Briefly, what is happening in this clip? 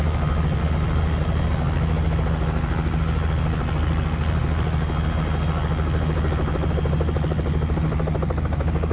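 Small helicopter running on the ground with its rotor turning, a loud, steady sound that does not change.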